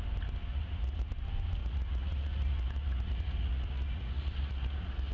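Norfolk Southern diesel-electric freight locomotive approaching at low speed, its engine running with a deep, steady rumble.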